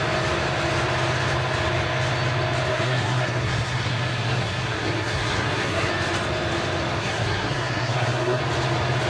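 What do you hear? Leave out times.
Loaded coal train's hopper cars rolling past at steady speed: a continuous low rumble of steel wheels on rail with a fine rattle and faint steady tones above it.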